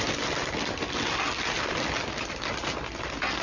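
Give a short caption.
Clear plastic poly bag crinkling and crackling as hands pull it open and handle the t-shirt inside, a close, irregular rustle that goes on without a break.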